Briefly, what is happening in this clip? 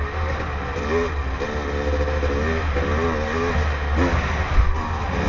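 Dirt bike engine revving up and falling back again and again as the bike is ridden over a dirt track, with a heavy low rumble of wind on the helmet-mounted microphone.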